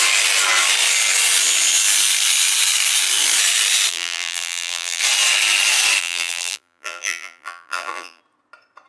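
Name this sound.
angle grinder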